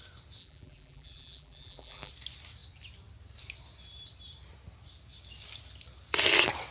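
Steady high-pitched chirring of crickets or similar insects, with a few short clusters of chirps. Near the end comes one brief, louder burst of noise.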